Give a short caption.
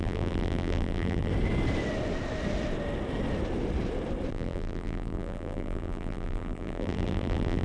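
Wind from a paraglider's flight buffeting the camera microphone: a loud, gusty low rumble that swells and eases throughout.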